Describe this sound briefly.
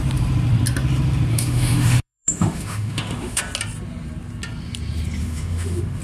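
Sharp metallic clicks and taps of pliers working the aluminium pins in a pedestal fan's metal blade hub.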